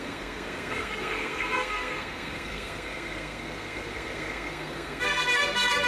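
Vehicle horns honking: a shorter honk about half a second in, then a louder honk around four and a half seconds in, sounded in quick pulses, over a steady low background hum.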